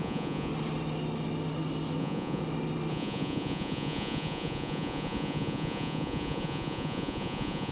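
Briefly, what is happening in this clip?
Circular sawmill running under power as its large circular blade cuts lengthwise through a big white pine log, a steady machine drone with the hiss of the cut rising and falling.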